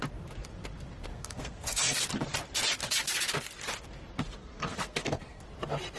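Thin clear plastic cover sheet of a picture frame rustling and scraping as it is handled, with a few sharp clicks; the densest crinkling comes about one and a half seconds in and lasts a little over a second.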